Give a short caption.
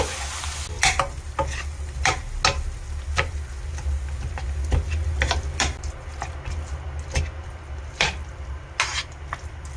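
Wooden spatula and metal spoon knocking and scraping against a nonstick frying pan as rice is broken up and stir-fried, giving irregular sharp clicks.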